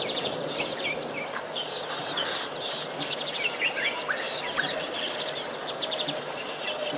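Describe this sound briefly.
Many small birds chirping at once, a dense run of quick high notes that drop in pitch, over a faint steady hum.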